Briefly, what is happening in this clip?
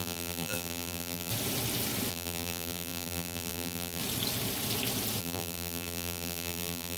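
Chicken drumsticks frying in oil in a skillet: a steady sizzle with light crackles.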